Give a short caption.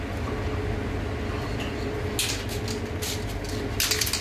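Paint spray gun hissing steadily as clear coat is sprayed over fresh base coat.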